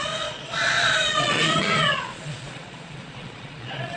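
A faint, high-pitched, drawn-out call in the background, lasting about two seconds with a slight rise and fall in pitch. It then fades to near quiet.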